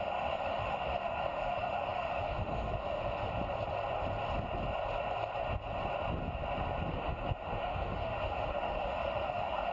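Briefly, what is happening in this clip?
Steady rush of wind over a bicycle's handlebar-mounted camera, with tyre noise from the asphalt and low, uneven buffeting, as the bike rolls down the road at speed.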